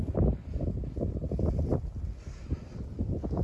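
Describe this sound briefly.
Wind buffeting the microphone in uneven gusts, a low, surging noise that rises and falls throughout.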